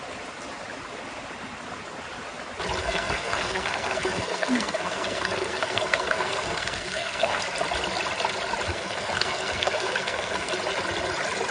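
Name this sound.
running water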